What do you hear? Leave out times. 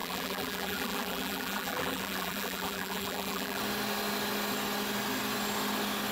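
Xiaomi Vacuum Mop Pro 2 Plus robot vacuum running on standard suction while sweeping and mopping.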